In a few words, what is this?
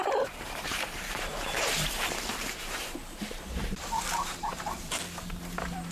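chicken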